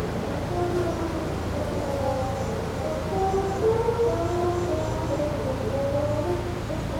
Berlin Stralau, Spree river bank ambience, various traffic: waterplane starting, joggers, bikers, boats